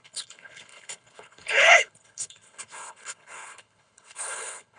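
Eating sounds: cold naengmyeon broth drunk from a bowl, with short breathy noises. About two seconds in, one short, loud, high whine that rises in pitch.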